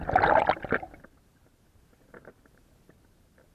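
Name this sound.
water splashing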